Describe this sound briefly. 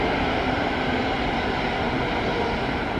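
ED4M electric multiple-unit trains on the rails, a steady rumble of wheels and running gear that slowly fades as the passing train draws away.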